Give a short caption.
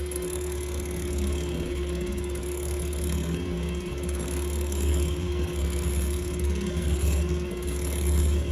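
Electric hand mixer running steadily, its twin beaters whipping egg whites and sugar in a glass bowl, with a constant motor hum.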